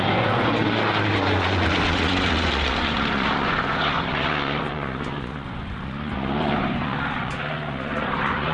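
Supermarine Spitfire's V12 Rolls-Royce Merlin engine and propeller in flight, loudest early on as the plane passes, its note sliding down in pitch over a few seconds, then running steadily at the lower note.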